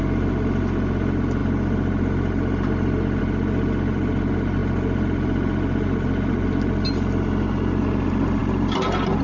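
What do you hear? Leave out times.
Wacker Neuson 38Z3 mini excavator's diesel engine running steadily.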